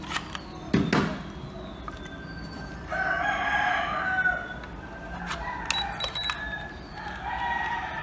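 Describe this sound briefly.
A rooster crowing in the background.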